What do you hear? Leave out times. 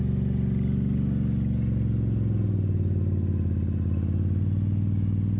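Quad bike (ATV) engine running steadily at low revs.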